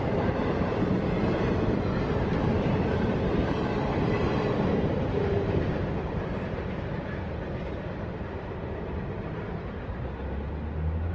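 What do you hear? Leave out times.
A freight train of empty flatcars rolling past at speed.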